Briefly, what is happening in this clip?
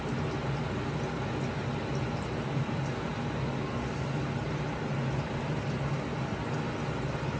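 Steady low hum with a hiss over it, the background noise of a commercial kitchen.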